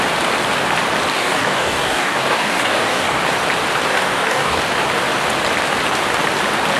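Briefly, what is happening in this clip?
Steady rain falling on jungle leaves: an even hiss with many small drop ticks.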